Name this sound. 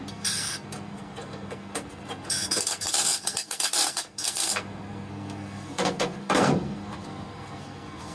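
MIG welder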